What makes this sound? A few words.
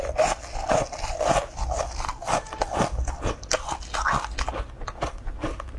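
chewing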